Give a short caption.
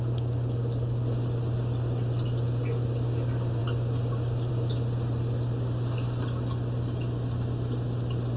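Aquarium filter running in a turtle tank: a steady low hum with water trickling and scattered faint drips.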